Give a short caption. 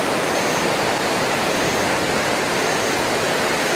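Steady seaside ambience of rippling harbor water washing against a concrete quay, mixed with light wind, an even hiss with no sudden sounds.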